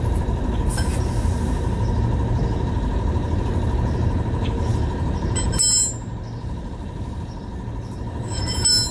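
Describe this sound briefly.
Metal parts and tools clinking and tapping while a 1982 Sachs moped is taken apart: light scattered clicks.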